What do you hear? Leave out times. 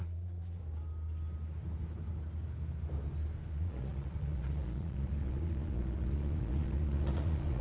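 Hybrid bus heard from inside the cabin, pulling away under hard acceleration.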